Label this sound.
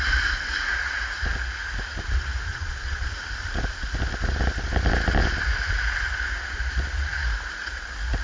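wind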